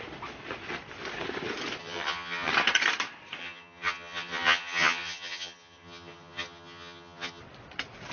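Nylon carry bag rustling as a folding camp chair is pulled out, its metal poles tumbling out with a clatter. From about three and a half seconds in come a string of sharp clicks and clacks as the pole frame is handled and fitted.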